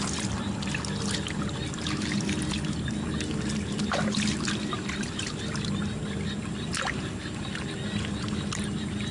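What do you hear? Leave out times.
Wet mud being pressed and smoothed by hand beside shallow muddy water, with water trickling and a few separate splashes.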